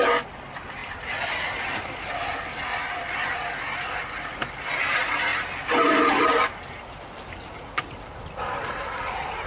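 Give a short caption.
Water spraying from a hand-held hose nozzle into a tipped plastic bucket and a funnel, rinsing out the last of the ore, in several spells.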